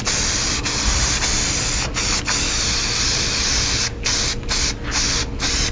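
Aerosol spray-paint can hissing as white paint goes onto a cut-metal sign, stopping for a moment several times as the nozzle is let up, most often near the end.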